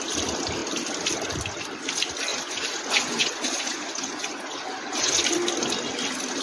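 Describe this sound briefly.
Water running steadily from a wall tap and splashing over a small puppy being washed, and onto the concrete drain below.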